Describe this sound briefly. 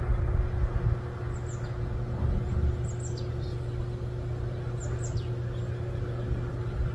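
Outdoor ambience of wild birds chirping.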